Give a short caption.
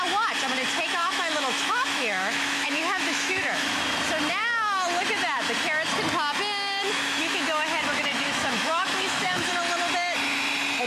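NutriBullet Veggie Bullet electric food processor's motor running steadily with a constant hum while its shredding blade shreds cabbage fed down the chute.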